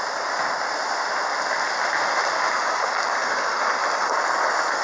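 Steady hiss of a gas-fired soldering iron burning at a leaded-light panel, with a few light clicks and taps of metal on the lead came, the sharpest about three and a half seconds in.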